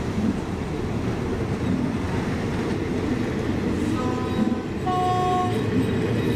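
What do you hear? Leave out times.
Passenger coaches of a passing diesel-hauled train rolling slowly by on the next track, the wheels rumbling and clacking over the rail joints.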